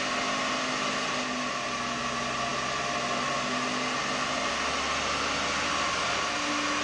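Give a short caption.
Mercury Grand Marquis's rebuilt 4.6-litre SOHC V8 running on a roller chassis dyno through its five-speed manual.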